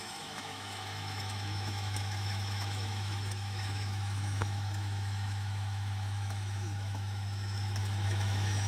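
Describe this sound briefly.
Vibratory feeder tray buzzing with a steady low hum while plastic zipper pulls rattle along its track, with scattered sharp clicks.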